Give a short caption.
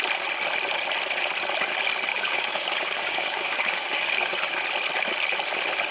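Small cascade of water pouring from a pipe outlet and splashing into a shallow pool, a steady, even splashing with no change throughout.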